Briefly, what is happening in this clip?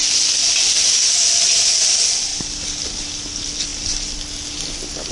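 Pork belly and diced carrots sizzling in hot oil in a kazan, stirred with a metal slotted spoon.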